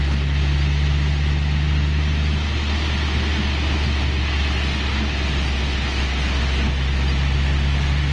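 Engine of a 1970s Mitsubishi Colt running steadily on the move, heard from inside the cab as a steady low drone, under a constant hiss of tyres on the wet road and rain.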